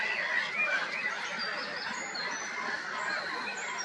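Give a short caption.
Black-headed gulls calling in a colony: many harsh, overlapping calls that run on without a break.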